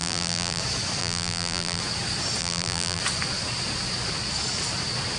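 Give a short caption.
Insects in the forest making a steady, high continuous drone, with a few faint clicks here and there.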